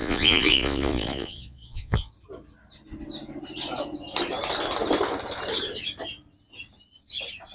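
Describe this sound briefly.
Domestic pigeons flapping their wings in two bursts.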